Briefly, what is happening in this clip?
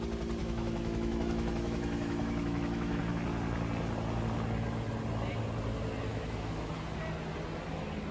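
Helicopter flying overhead, its rotor chop pulsing steadily.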